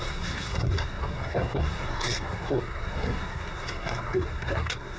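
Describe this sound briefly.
Small open boat on the water: a steady low rumble with water lapping at the hull, and scattered knocks and clicks as hands work a longline's hooks and monofilament in a plastic basket.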